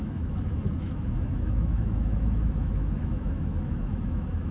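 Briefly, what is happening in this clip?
Steady low rumble of a car driving on the road.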